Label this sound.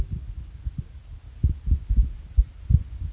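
microphone noise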